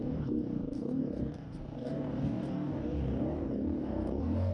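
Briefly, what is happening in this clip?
Gas Gas 350F single-cylinder four-stroke enduro motorcycle engine ridden hard on a sandy trail, its revs rising and falling constantly with the throttle, with clattering from the bike over rough ground.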